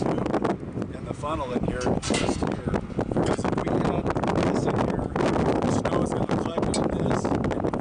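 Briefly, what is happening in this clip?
Mostly speech: a man talking, with wind rumbling on the microphone.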